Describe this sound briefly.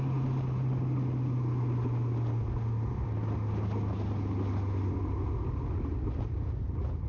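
Motorcycle engine running at a steady cruise with wind rush over the microphone.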